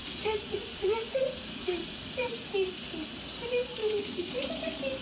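Kitchen faucet running into a stainless steel sink, water splashing over hands being washed; it starts suddenly. Short pitched sounds that rise and fall come and go over the water.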